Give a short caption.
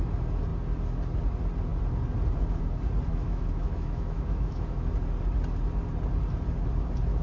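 Trabant 601's two-cylinder two-stroke engine running steadily at cruising speed, heard from inside the cabin over tyre noise on the wet road.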